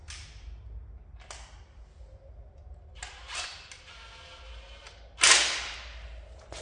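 A cordless power driver run in short bursts on the idler pulley bolt of the engine's accessory belt drive. The loudest is a sharp burst about five and a half seconds in that trails off over half a second, with clicks and knocks of the tool being handled around it.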